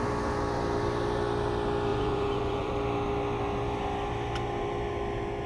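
Steady engine hum of a boat passing at a distance, with one faint click about four seconds in.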